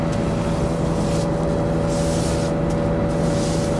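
An engine running steadily at constant speed, a continuous even hum, with two short hissing rustles in the middle.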